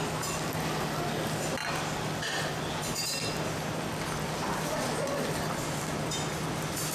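Chopsticks clinking against a stainless steel pot and a small steel bowl as tteokbokki and ramen noodles are stirred and served out: a few sharp clinks, the loudest about two seconds in, over a steady low hum.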